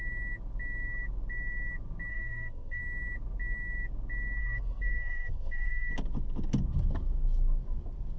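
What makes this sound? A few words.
car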